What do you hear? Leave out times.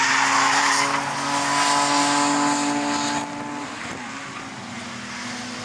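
Several racing saloon cars passing on the circuit, their engines running hard and overlapping in pitch.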